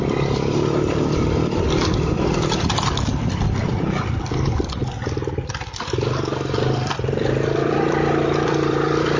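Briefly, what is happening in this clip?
Four-wheeler (ATV) engine running under way with a steady note.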